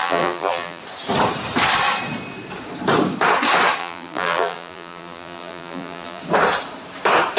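A cleaver chopping frozen chicken: a dozen or so irregular heavy chops, some with a metallic ring, with a lull of a second or so around the middle.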